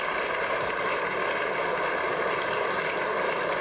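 Audience applauding steadily as the frame is conceded and ends.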